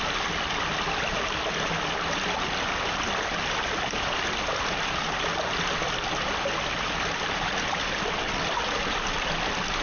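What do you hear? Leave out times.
Shallow forest stream running over rocks.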